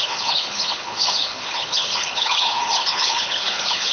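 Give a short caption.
Small birds chirping continuously, a dense run of short high chirps with a few louder ones standing out now and then.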